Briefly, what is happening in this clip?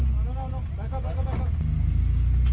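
Jeep Wrangler engine running at low revs while crawling over boulders.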